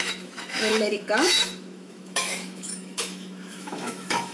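A steel spoon clinking and scraping against a stainless-steel mixing bowl and plate, about five sharp metal clinks spread over a few seconds.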